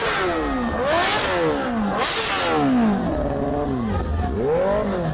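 Sport-bike engines being revved in repeated blips, the pitch rising and falling about once a second, with two short bursts of hiss in the first half.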